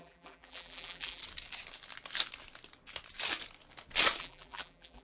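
A foil trading-card pack being torn open and unwrapped, the foil crinkling in irregular bursts, loudest about three and a half seconds in.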